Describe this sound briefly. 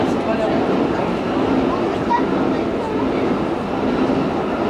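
A train passing close by on the adjacent track, heard from inside a stopped RER commuter train.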